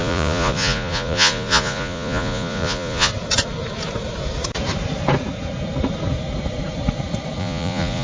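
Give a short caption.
Knife slicing a red bell pepper on a wooden cutting board, a string of sharp taps, over the steady hiss of a gas camp stove boiling water in a cast-iron skillet.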